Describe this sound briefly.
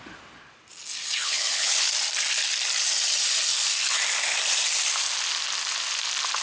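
Brown trout fillets sizzling in a hot cast-iron skillet.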